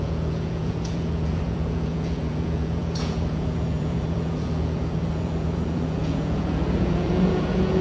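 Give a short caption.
Fanuc M20iA industrial robot on its linear rail under power, its servo drives giving a steady electrical hum with a few faint clicks as the arm moves at reduced speed.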